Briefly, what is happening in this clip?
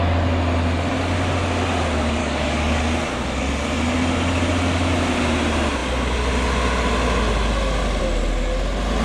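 Leitner LH500 snowcat's MAN D2866 six-cylinder diesel running under load as the tracked machine pushes maize silage with its blade, the engine note rising and falling.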